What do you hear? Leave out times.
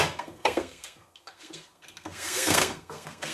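Power drill-driver driving drywall screws into wood.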